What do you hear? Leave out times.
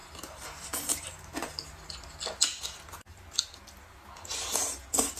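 A person eating close to the microphone: chewing and biting, with frequent short sharp clicks of utensils against dishes, over a steady low hum.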